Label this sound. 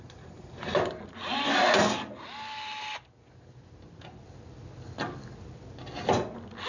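rivet gun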